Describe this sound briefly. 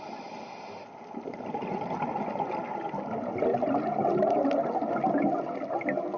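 Underwater recording of a scuba diver's exhaled bubbles gurgling and rushing, in irregular bursts.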